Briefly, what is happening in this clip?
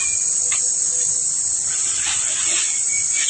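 Steady high-pitched insect chorus, with scattered short knocks and brief rustles from wooden poles and leaves as a lashed pole frame is climbed.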